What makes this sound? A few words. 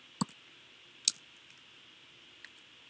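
computer keyboard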